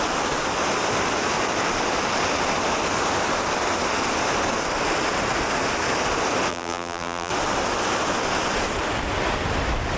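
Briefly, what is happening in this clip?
Whitewater rapids of the St. Francis River rushing over rocks at high water: a steady, loud rush, with wind buffeting the microphone.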